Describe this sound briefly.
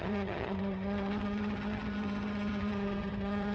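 Formula Speed 2.0 race car engine heard onboard at speed, its pitch climbing repeatedly and dropping back sharply several times as the car accelerates and changes gear, over a steady hum and rushing wind.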